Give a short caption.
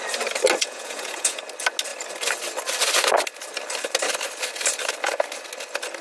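Close handling noise: scattered clicks, knocks and rustles of objects and clothing being moved.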